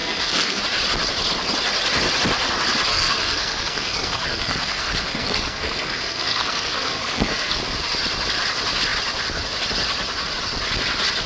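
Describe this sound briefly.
A heritage train running at speed, heard from an open carriage window: steady running noise from the wheels and the locomotive ahead, mixed with wind buffeting the microphone.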